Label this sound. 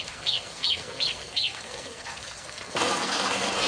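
bird, water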